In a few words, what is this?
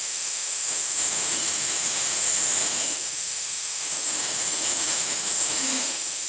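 angle grinder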